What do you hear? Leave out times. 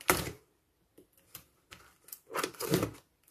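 Scissors cutting and slitting the packing tape on a cardboard box, with tape tearing and cardboard scraping and flapping in irregular bursts.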